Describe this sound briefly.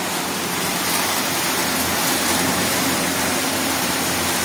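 Air cooler's newly fitted 18-inch single-phase, single-speed exhaust fan running, its iron blades moving air: a steady rush of air over a low motor hum.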